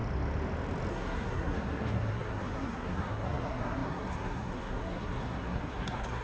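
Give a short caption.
Steady rumble of road traffic, cars driving past.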